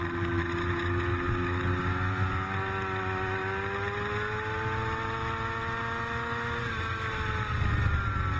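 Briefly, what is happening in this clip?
Motorcycle engine at speed, heard from its own onboard camera: the note rises and falls through the bends and drops abruptly at a few gear changes.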